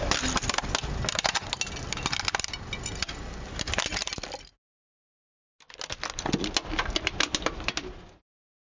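Clear plastic pot full of water and water beads cracking and shattering under a car tyre, with dense snapping and crackling of the plastic for about five seconds. After a second's pause comes a second, shorter burst of cracking and clinking from the broken pieces.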